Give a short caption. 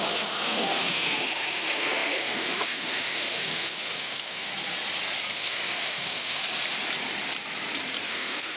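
Car-wash foam sprayer spraying foam onto a car's body: a steady hiss of spray striking the paint and glass.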